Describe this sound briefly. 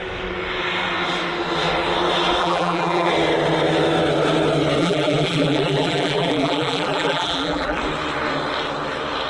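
The twelve 10 cc O.S. model engines of a 1:10 scale Dornier Do X RC flying boat droning together in flight.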